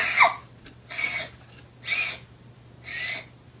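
A girl's breathy gasps in surprise, four short ones about a second apart, the first sliding down in pitch.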